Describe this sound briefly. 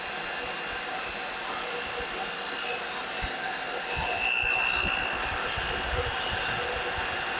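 Homemade cylinder-boring rig cutting a Honda Dio scooter cylinder.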